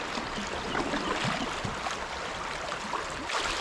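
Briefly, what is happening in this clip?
River water rushing steadily, as through a riffle, with a few louder swells.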